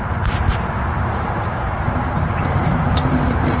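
Warm engine oil running out of a mower's oil drain hose in a steady stream, with a short click about half a second in.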